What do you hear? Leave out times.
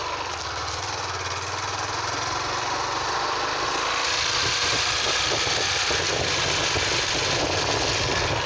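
Wind rushing and buffeting over a phone microphone on a moving motorcycle, with the engine running underneath.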